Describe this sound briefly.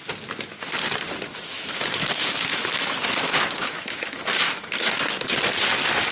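Newspaper being read and its pages turned: a continuous run of crisp paper rustling and crinkling that swells with each page turn and eases between them.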